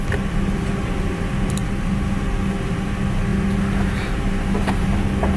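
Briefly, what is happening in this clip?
Steady low background hum, like a fan or air conditioner picked up by the microphone, with a few short clicks scattered through it.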